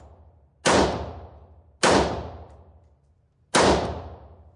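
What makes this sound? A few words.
rifle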